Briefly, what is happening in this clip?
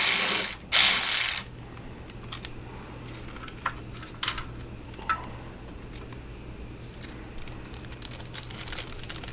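Ratchet clicking in quick runs and scattered single clicks as fender bolts are driven.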